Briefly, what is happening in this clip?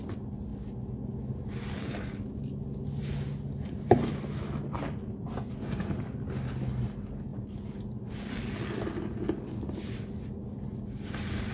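Sponges loaded with thick, foamy Ajax cleanser paste being squeezed and kneaded by gloved hands: wet squishing and squelching in irregular bursts over a steady low hum.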